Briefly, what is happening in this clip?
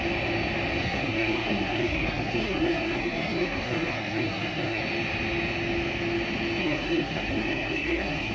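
Air Force One, a Boeing VC-25A (747-200 type), taxiing slowly with its four General Electric CF6 turbofan engines at low power. The engines make a steady jet whine: a held hum with a higher whistle over a constant rushing roar.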